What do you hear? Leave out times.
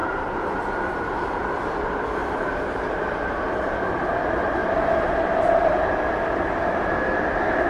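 1996 Tube Stock's GTO-VVVF traction inverter and motor whine over rail running noise.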